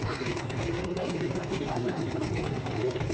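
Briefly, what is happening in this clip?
A steady low engine-like hum under outdoor noise.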